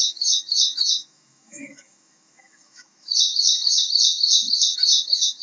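A small bird chirping rapidly, high short chirps about six a second, in two runs: the first stops about a second in, the second starts about three seconds in.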